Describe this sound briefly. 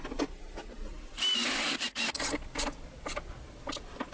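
Hand-tool work on motorcycle parts.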